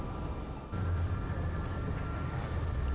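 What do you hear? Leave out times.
Car engine and road noise from the filming car: a steady low hum while stopped.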